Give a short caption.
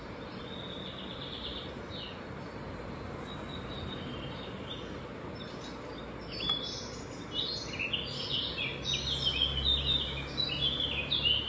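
Small birds chirping and twittering in three busy bouts with quieter gaps between, over a steady low rumble.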